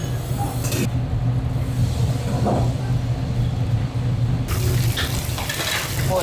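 Restaurant kitchen work sounds: water running into a sink over a steady low hum, with a few short knocks.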